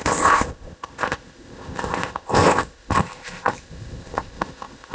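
A tabby cat eating close to the microphone: irregular bursts of chewing and crunching with scattered sharp clicks.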